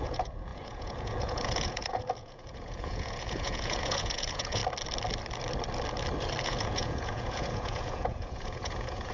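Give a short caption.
Cyclocross bike ridden hard over rough, muddy ground: heavy wind buffeting on the microphone over the rattle of the bike and tyres.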